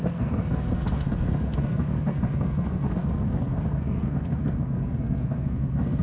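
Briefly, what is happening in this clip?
BMW E46 engine and exhaust heard from inside the cabin while driving.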